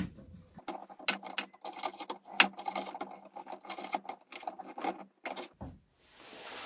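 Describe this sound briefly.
A steel taper collet holder is fitted into a drill-press spindle by hand and the drawbar is tightened. Metal scrapes and rubs are heard.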